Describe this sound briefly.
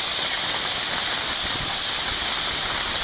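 Heavy hail pelting down: a dense, steady rush of hailstones striking the ground and nearby surfaces.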